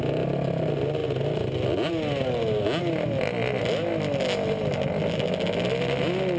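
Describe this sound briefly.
Sport quad engine run hard from the handlebars, revving up and dropping back again and again as it shifts and slows.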